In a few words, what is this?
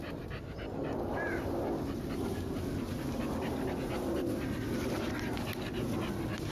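dog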